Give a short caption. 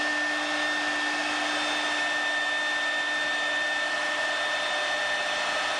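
Spindle of an AP2030 CNC wood router running at speed while its bit routs grooves in a wooden board: a steady high whine over a continuous rushing cutting noise.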